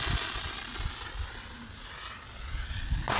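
Firework rocket's hiss fading as it climbs away, then a single sharp bang about three seconds in as it bursts, trailing off briefly.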